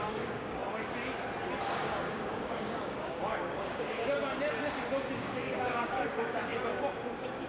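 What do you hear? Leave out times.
Many voices talking at once, echoing in a large indoor arena, with scattered short knocks.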